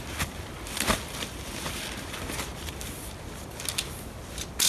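Alps Mountaineering one-person tent being pulled out of its stuff sack and handled: faint rustling of tent fabric with a few light clicks, and one sharp snap near the end.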